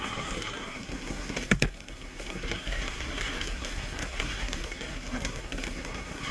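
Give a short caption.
DN iceboat under sail: a steady low rumble and hiss from the steel runners on the ice and wind on the microphone, swelling and easing.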